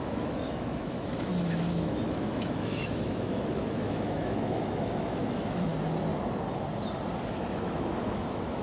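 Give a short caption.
Orange-and-white cat snoring loudly in its sleep.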